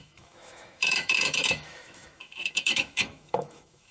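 Rear parking brake cable being worked into its hole at the suspension arm: a few short scrapes and clicks as the cable end and a tool rub against the metal.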